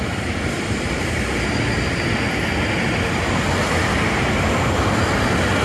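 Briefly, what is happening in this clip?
Hamburg S-Bahn electric train running along the tracks.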